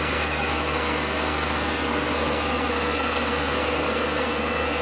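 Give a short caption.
Diesel tractor engine running at a steady speed.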